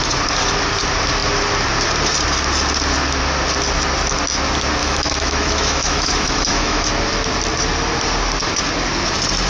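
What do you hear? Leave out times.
Origami paper rustling and crinkling as it is folded and shaped by hand: irregular small crackles over a steady hiss.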